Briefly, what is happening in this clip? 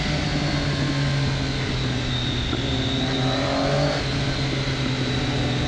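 Triumph Daytona 675's three-cylinder engine running on the move.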